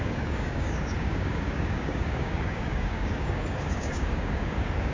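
Steady low outdoor rumble, with a few faint, short high bird chirps about a second in and again near four seconds.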